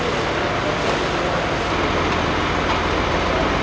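Steady running noise. From about two seconds in, a fire truck's diesel engine idles underneath it with a low, even drone.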